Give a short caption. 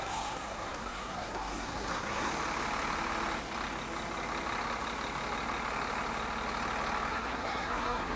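Heavy diesel dump-truck engine running steadily.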